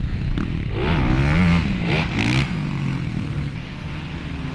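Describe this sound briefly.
Motocross bike engines revving hard and easing off on a dirt track, their pitch sweeping up and down again and again with the throttle.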